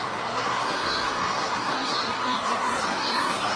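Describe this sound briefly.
Steady hiss of rain falling on leaves and flowers, with small birds chirping throughout.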